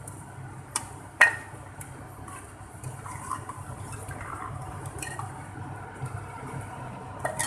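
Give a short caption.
Metal spoon stirring mutton pieces in a thick masala, scraping and clinking against the sides of a metal pot. The clinks come irregularly.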